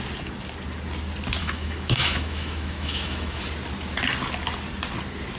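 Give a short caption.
Wet banana bread batter being stirred with a plastic spatula in a plastic mixing bowl.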